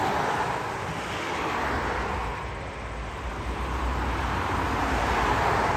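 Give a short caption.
Jet airliner engines roaring as a plane passes low, the rumble swelling and easing.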